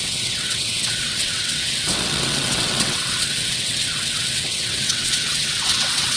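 Steady rain falling on a waterlogged lawn, an even hiss with a low rumble underneath.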